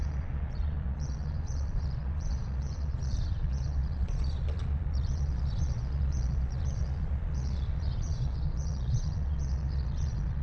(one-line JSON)
{"title": "Gral. César Díaz, Montevideo, Departamento de Montevideo, Uruguay - powerplant drone", "date": "2021-11-06 11:49:00", "description": "Montevideo diesel powerplant - Central Termoelectrica \"José Batlle y Ordóñez\" - with 4 generators with a total output of 343 MW. In this recording we hear 1! generator.", "latitude": "-34.89", "longitude": "-56.20", "altitude": "6", "timezone": "America/Montevideo"}